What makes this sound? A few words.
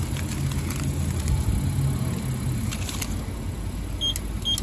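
car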